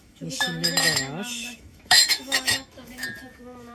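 Ceramic mugs clinking against one another as one is lifted out of a box of mugs: a quick cluster of sharp clinks about two seconds in, with a short ring after them.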